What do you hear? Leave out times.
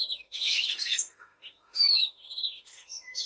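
Chorus of small finches (European goldfinch, European greenfinch and Eurasian siskin) singing in bursts of fast twittering and rapid buzzy trills, with short pauses between phrases.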